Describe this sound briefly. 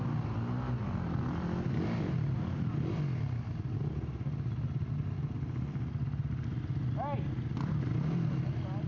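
Dirt bike engine revving and labouring as the bike climbs a muddy, rocky trail section, the revs rising and falling over and over.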